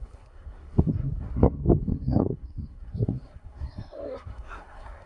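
Dogs playing at close range: a run of low scuffling thumps, then a short, falling whine about three and a half seconds in.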